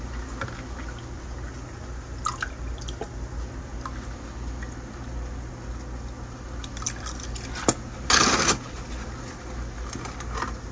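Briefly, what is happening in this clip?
Water splashing and dripping in a plastic tub as a turkey baster is squeezed and drawn through duckweed-covered culture water, in scattered bursts over a low steady hum.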